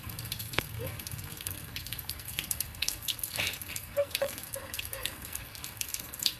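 Rain falling, a steady patter of many small drops ticking.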